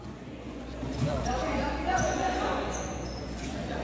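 Basketball bouncing on a hard court during a game, with a few short high squeaks in the second half and players' voices.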